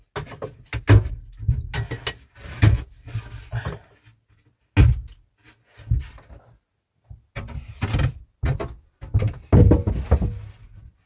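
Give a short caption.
Irregular knocks, thuds and scraping as a silicate insulation board is handled and fitted against the wooden wall beside a wood stove.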